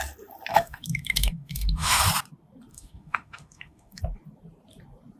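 Ladle scooping thick, oily mutton curry out of a clay handi pot and serving it into a skillet: a run of wet squelches and soft knocks, the loudest about two seconds in, thinning to a few light ticks by about four seconds in.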